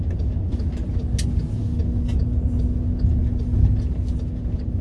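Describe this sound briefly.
VW Transporter T6 van driving, heard from inside the cab: a steady low engine and road rumble with a held engine note.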